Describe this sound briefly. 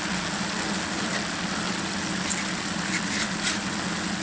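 Ground meat sizzling in a frying pan, a steady hiss dotted with small crackling pops and a few sharper clicks.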